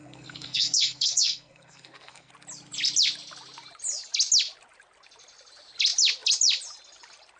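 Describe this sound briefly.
Female bar-winged prinia (ciblek) calling to attract a male, as used for luring.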